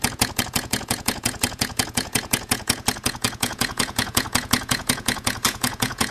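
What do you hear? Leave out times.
Flame-gulper vacuum engine running steadily.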